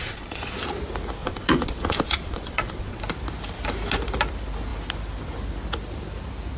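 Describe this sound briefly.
Irregular light clicks and taps from 1.5 mm (14-gauge) copper wire being pressed and bent by hand around a cabochon, the wire knocking against the work surface and fingers.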